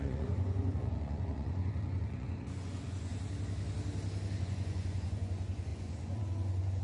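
Diesel locomotive engine running with a steady, loud low throb. About two and a half seconds in, a brighter hiss comes in over it.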